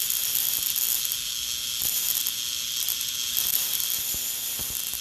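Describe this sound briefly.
Handheld Tesla coil running: a steady high buzzing hiss with a dense, rapid crackle from its spark discharge.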